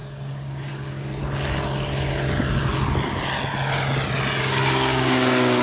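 CompAir 6.2's turbocharged Lycoming TIO-540 piston engine and propeller as the plane makes a low pass overhead: a steady drone that grows louder as it approaches, its pitch dropping near the end as it goes by.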